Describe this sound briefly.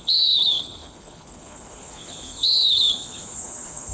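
Small birds chirping in repeated quick runs of short high notes.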